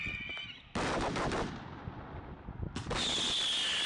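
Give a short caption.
Fireworks being fired at very close range: a dense run of loud bangs and crackling.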